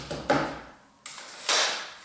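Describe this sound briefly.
A cleaning brush scrubbing inside a clear plastic tube bird feeder. The bristles rasp against the plastic and the brush knocks against the tube in uneven bouts, loosening caked muck from the bottom.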